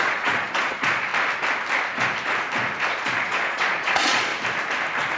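Spectator crowd applauding with steady, dense clapping, and a single sharp click near the end.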